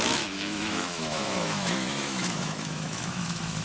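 Motocross dirt bikes racing, their engines revving up and down in pitch as the riders work the throttles, with a brief louder burst at the very start.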